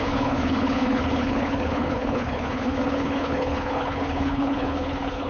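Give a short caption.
A heavy diesel engine idling steadily: a low, even rumble with a constant hum over it.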